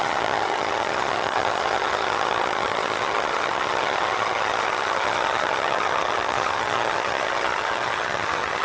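Heavy-haulage lorry driving slowly past, pulling a low-loader that carries a steam locomotive, with a steady running noise. A low rumble grows from about two-thirds of the way through as the lorry comes nearer.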